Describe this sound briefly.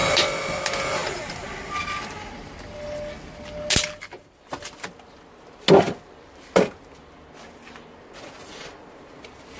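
AL-KO KHS 5204 electric hydraulic log splitter running under load with a steady whine as the ram drives a log onto the wedge.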